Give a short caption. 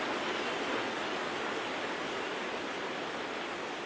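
Large concert audience applauding, a dense, even clatter of many hands that slowly fades away.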